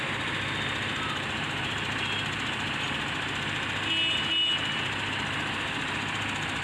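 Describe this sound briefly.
Heavy diesel engines of mobile cranes running steadily under load while lifting a precast concrete bridge girder.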